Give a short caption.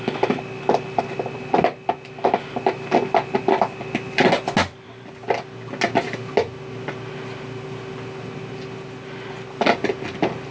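A husky gnawing on the neck and cap of a plastic soda bottle: irregular runs of clicking, crackling plastic, with short pauses, over a faint steady hum.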